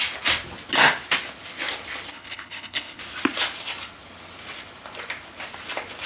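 Paper wrapping crinkling and rustling in scattered crackles as it is unwrapped by hand, with one louder sharp crackle about a second in.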